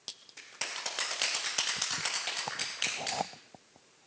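Applause from a small audience: a few scattered claps, then a burst of clapping lasting about two and a half seconds that dies away near the end.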